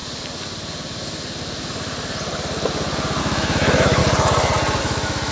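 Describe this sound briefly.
A motor vehicle's engine passing.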